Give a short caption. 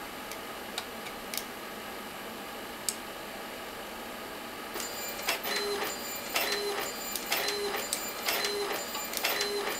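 Epson Stylus 740 inkjet printer printing a photo.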